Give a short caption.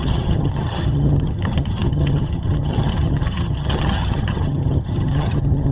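Scott Scale 960 hardtail mountain bike riding a dirt singletrack: steady low rumble of tyres on the trail, with frequent rattles and knocks from the bike over bumps, and wind buffeting the microphone.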